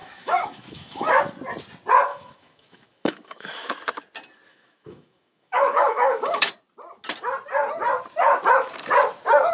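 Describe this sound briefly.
A pack of Basset Fauve de Bretagne hounds barking in their kennel runs, excited at feeding time. After a few scattered sounds and a brief pause.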